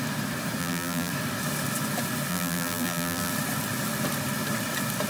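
Diced onion sizzling in hot oil in a nonstick frying pan, stirred with a wooden spatula with a few light clicks against the pan. A steady low mechanical hum runs underneath and is the loudest sound.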